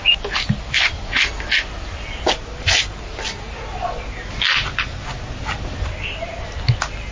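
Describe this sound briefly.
Small birds chirping.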